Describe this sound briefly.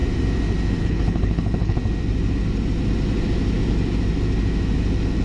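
Helicopter in flight: a steady, loud rotor and engine drone with a thin high whine over it.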